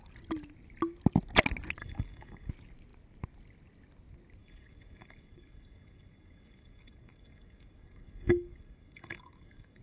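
Water splashing and knocking against a GoPro's waterproof housing as it comes up from under water to the surface. There is a quick cluster of sharp knocks in the first two seconds, a quiet stretch of faint water, then two more knocks near the end.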